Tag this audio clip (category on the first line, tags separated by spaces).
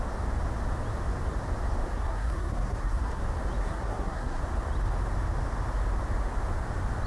Soundscapes > Nature
phenological-recording field-recording natural-soundscape soundscape meadow alice-holt-forest nature raspberry-pi